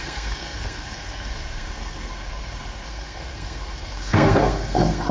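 Butter sizzling steadily as it melts in a pan over low heat. About four seconds in comes a sharp knock, then a few lighter knocks of cookware.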